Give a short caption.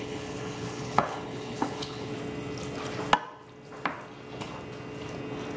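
Wooden spoon stirring chickpeas and tomato sauce in a stainless steel sauté pan, faint, with a soft sizzle and a few scattered knocks of the spoon against the pan.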